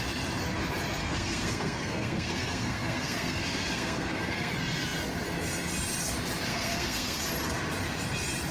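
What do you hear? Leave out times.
Intermodal freight cars of a Florida East Coast Railway train rolling steadily past: a continuous rumble of steel wheels on rail, broken by repeated wheel clicks.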